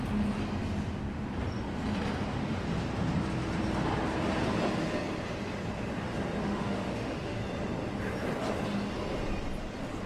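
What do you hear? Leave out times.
Intermodal freight train cars rolling past: a steady, loud rumble and clatter of steel wheels on rail.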